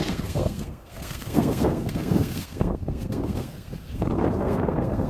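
Ski edges scraping and carving on firm snow as a racer turns through gates, in several surges about a second apart. The sound drops away abruptly near the end.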